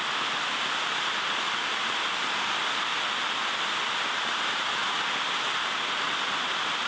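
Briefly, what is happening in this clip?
Stucki 'Meerjungfrau' gold fountain firework (Vulkan) burning with a steady, even hiss and no bangs.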